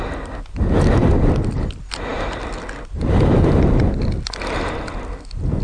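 Handling noise from a tyre plug kit: rustling and scraping as hands work a sticky rubber plug strip into the insertion tool. The noise comes and goes in a few short spells.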